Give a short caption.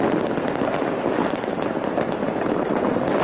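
Many fireworks going off at once in a continuous barrage of overlapping bangs and pops.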